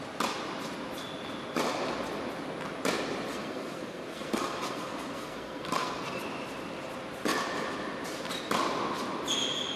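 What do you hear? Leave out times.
Tennis balls struck by rackets and bouncing on an indoor hard court during a rally.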